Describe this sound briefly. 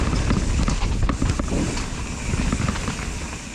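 Mountain bike descending a dirt singletrack: wind buffeting the mounted camera's microphone over the rumble and rattle of the tyres and bike on the rough trail.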